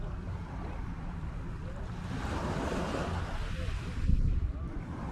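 Small waves washing onto a sandy shore, one wash swelling and falling away about halfway through. Wind buffets the microphone throughout, with a strong low gust just after the wave, and faint voices of beachgoers in the background.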